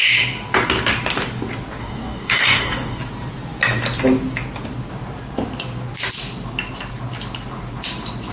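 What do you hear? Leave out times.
Hard plastic building-block pieces clicking and clattering as hands fit gear wheels onto axles and snap parts together: irregular sharp clicks and knocks.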